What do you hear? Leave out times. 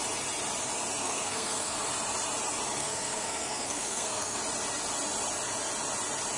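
Vacuum cleaner running steadily, its hose nozzle drawing air and dust through the copper fins of a graphics-card heatsink and over its cooling fan: an even, loud rushing hiss.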